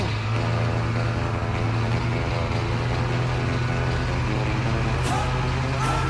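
A brief burst of TV static at the start, then a snowmobile engine running at a steady speed as the machine travels across snow.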